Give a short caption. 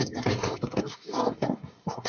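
Cardboard card boxes being pulled out of a cardboard shipping case and stacked: a busy run of irregular scrapes, knocks and rustles of cardboard.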